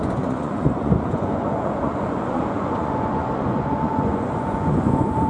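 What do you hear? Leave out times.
Japanese police patrol car siren (a Toyota Estima patrol car) wailing in slow cycles: each tone sweeps up quickly, holds.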